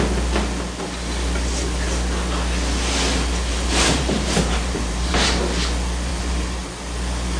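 Scissors cutting through raw linen canvas in a run of separate snips from about three seconds in, the loose fabric rustling, over a steady low hum.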